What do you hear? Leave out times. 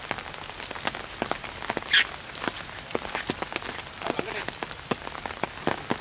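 Steady crackling patter of rain on foliage.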